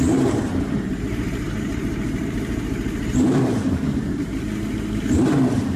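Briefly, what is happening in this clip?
Kawasaki KZ1000's air-cooled four-cylinder engine idling steadily.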